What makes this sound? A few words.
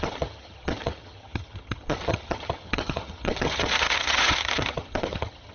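fireworks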